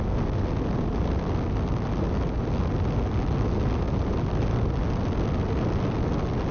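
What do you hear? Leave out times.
Steady wind rush and engine noise from a Bajaj Pulsar NS200 motorcycle being ridden along an open road, heard from the rider's position.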